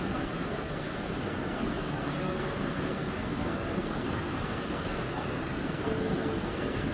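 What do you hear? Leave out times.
Alibek waterfall's falling water, a loud, steady rush with no breaks.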